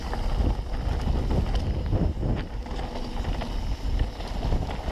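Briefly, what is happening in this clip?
Wind buffeting the microphone of a helmet-mounted camera on a full-suspension mountain bike riding fast down a dirt trail, with the rumble and rattle of the bike over the ground and short sharp knocks as it hits bumps.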